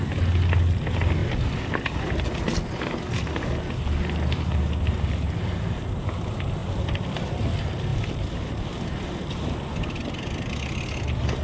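Diamondback Atroz 3 mountain bike rolling fast down a dirt trail: a steady low rumble from the tyres and wind on the camera's microphone, with scattered clicks and rattles from the bike over the bumps.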